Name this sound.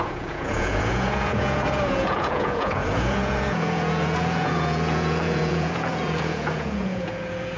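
wheel loader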